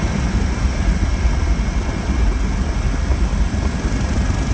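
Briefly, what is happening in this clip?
Coast Guard MH-65 Dolphin helicopter in flight, heard from inside the cabin: a steady rotor and turbine din with a low rumble and a thin high turbine whine over it.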